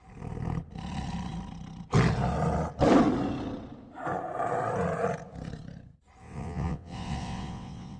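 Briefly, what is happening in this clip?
Tiger roaring and growling.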